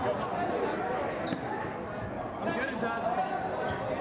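Players' voices carrying through a large gymnasium, with a few sharp thuds of rubber dodgeballs bouncing on the hardwood floor.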